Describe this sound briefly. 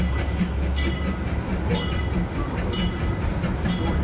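Disneyland Railroad steam train running, heard from a car coupled behind the E.P. Ripley locomotive.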